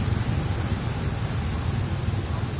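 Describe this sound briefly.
Steady background noise: an even hiss with a low, fluttering rumble underneath and no distinct event.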